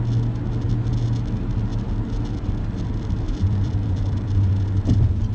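Steady low engine and road drone inside a moving car's cabin, starting abruptly a moment in. The hum shifts in pitch about three and a half seconds in.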